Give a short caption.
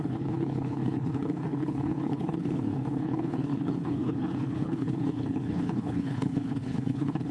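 Engines of 150 cc 'sleep engine' drag-race motorcycles.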